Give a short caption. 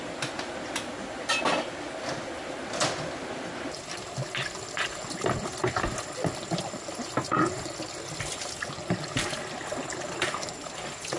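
Water poured from a plastic bowl into a plastic basin and splashed about as a luffa gourd is washed by hand.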